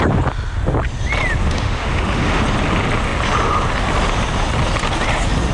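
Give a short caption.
Downhill mountain bike ridden fast over a dirt race track, heard from a camera on the bike: a continuous rush of wind and tyre noise with frequent knocks and rattles from the bike over bumps and roots. A few brief high squeaks stand out now and then.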